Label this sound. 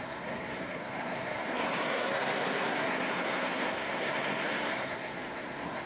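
ocean waves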